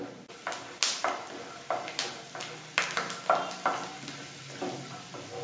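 Peanuts frying in hot oil in a frying pan and stirred with a spatula: scraping strokes of the spatula across the pan, about two a second, over a light sizzle.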